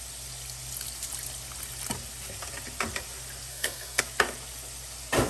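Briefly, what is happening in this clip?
Metal spoon stirring cooked rice in a stainless steel pot, with scattered scrapes and knocks against the pot over a steady low hum.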